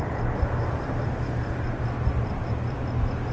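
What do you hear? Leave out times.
City street ambience at night: a steady low traffic hum.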